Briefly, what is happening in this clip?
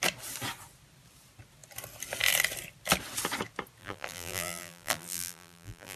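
Cardstock and paper being handled on a work table: scattered light scrapes, rustles and taps.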